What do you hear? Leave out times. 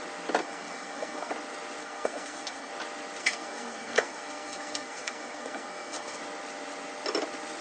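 Unpacking sounds: scattered clicks, taps and light knocks as parts, foam and a cardboard box are handled on a workbench.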